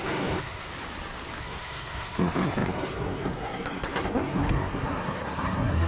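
Storm sound from a film soundtrack: heavy rain with thunder, very loud, easing off somewhat about five seconds in.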